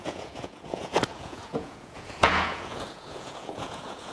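Kitchen handling noises: a few light knocks and clatters, then a louder brief rustling scrape about two and a half seconds in.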